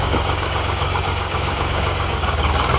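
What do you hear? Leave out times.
Zetor 4718 tractor's three-cylinder diesel engine running at low revs as the tractor drives about.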